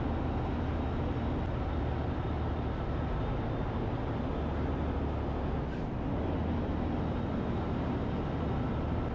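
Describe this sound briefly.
Kenworth K200 cab-over's Cummins diesel engine running steadily under load as the truck and its double trailer set climb the range, heard from outside the cab window with heavy wind and tyre noise.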